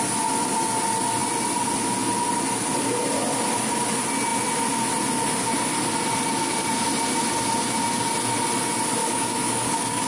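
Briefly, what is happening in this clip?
Steady drone of a running machine motor with a constant high whine, unchanging throughout.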